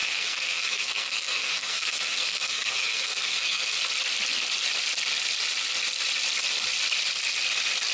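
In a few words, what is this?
frying chicken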